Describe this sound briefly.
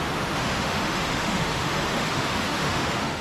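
Waterfalls rushing: a steady wash of falling water, beginning with Ninai Falls' twin cascades plunging into a pool.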